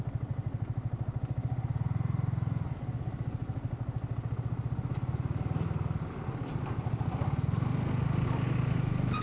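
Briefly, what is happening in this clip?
Yamaha R15 V3 motorcycle's single-cylinder engine running steadily while riding, with a rush of road and wind noise.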